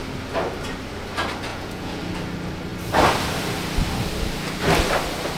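Steady low hiss from a wood fire under a steaming cooking pot, with a few faint crackles. Two short, louder handling noises come about three and four and a half seconds in.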